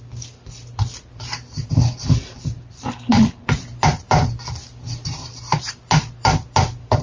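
White plastic spoon patting and spreading oil over fish paste in a stainless steel mixing bowl: a string of irregular soft taps and scrapes, about two or three a second.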